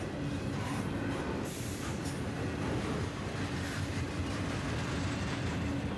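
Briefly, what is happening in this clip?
Double-stack intermodal well cars of a freight train rolling steadily past at close range, their steel wheels running on the rails.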